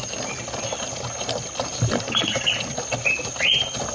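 Palm wine being poured from a plastic gallon container into a plastic jerrycan: irregular gurgles and small knocks of liquid and plastic, with a couple of short rising gurgles near the middle and end.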